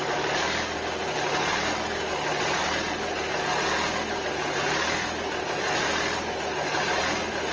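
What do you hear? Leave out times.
John Deere 4440's turbocharged six-cylinder diesel running at idle.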